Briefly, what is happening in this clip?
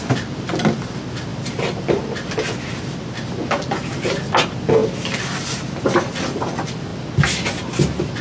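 Paper and craft materials being handled on a work table: scattered rustles, light taps and small clicks.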